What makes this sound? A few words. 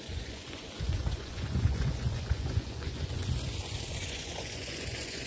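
falling water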